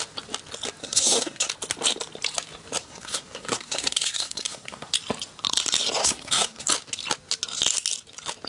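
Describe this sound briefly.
Close-miked crunching and chewing as small shell-on seafood in chili oil is bitten and eaten, with many sharp, crackly crunches throughout.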